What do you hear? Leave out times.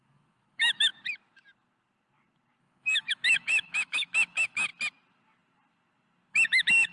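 Osprey calling.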